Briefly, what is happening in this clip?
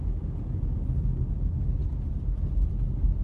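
Steady road noise inside a car driving on a wet road: a low rumble of engine and tyres, with a few short clicks now and then.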